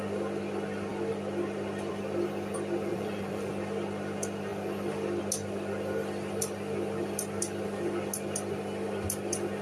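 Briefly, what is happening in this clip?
Hoover front-loading washing machine running, its drum turning wet laundry.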